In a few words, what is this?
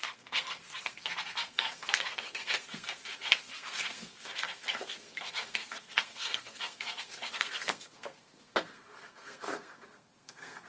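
pen writing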